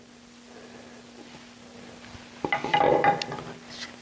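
Steel woodturning tools clinking and knocking as they are handled and set down: a quick cluster of small clicks with a brief metallic ring about three seconds in. A faint steady hum runs underneath.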